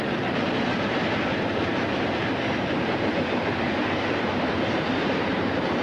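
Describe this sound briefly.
Freight train rolling past close by: a loud steady rumble of wheels on rail.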